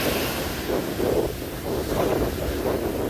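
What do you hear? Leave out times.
Small sea waves breaking and washing up a sand-and-shingle beach, the surf swelling and easing as each wave runs in, with wind noise on the microphone.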